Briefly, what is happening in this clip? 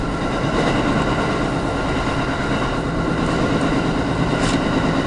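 Electric commuter train running at speed, heard from inside its rear cab: a steady rumble of wheels on rail with a constant hum, and occasional clicks over the rail joints.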